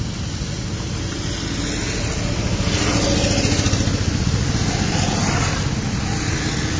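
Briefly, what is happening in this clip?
A motor vehicle passes by.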